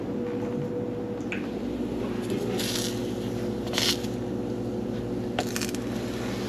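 Kitchen handling sounds: a few short, soft squishing and rustling noises over a steady low hum.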